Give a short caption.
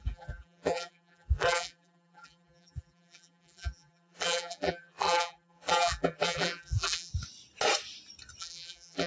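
A metal spoon scraping and tapping against a plate and a glass bowl as chopped vegetables are pushed off into the bowl: an irregular run of short clinks and scrapes.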